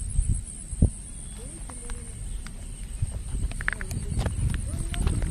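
Footsteps on grass and bare rock, with a few soft thumps early on and lighter clicks later, over a steady high-pitched drone.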